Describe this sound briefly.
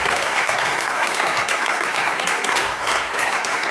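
Audience applauding steadily, a roomful of people clapping at once.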